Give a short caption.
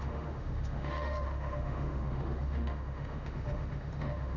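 Belarus MTZ-80 tractor's diesel engine running steadily under load while pulling a disc harrow, with knocks and rattles from the implement working the soil.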